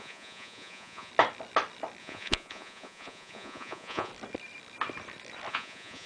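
Irregular light knocks and clicks from a wooden accordion reed-block assembly being handled, lifted and turned over, with a cluster of sharper knocks about one and a half seconds in and scattered ones after.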